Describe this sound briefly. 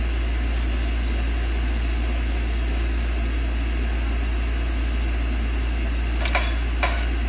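A steady low hum with an even hiss of noise above it, unchanging throughout.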